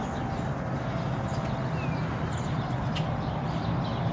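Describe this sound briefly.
Outdoor ambience.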